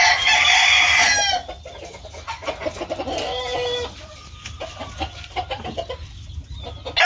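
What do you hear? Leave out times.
Roosters crowing over and over, in a run of separate bouts with short breaks between them.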